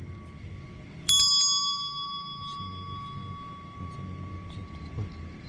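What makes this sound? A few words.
hand bell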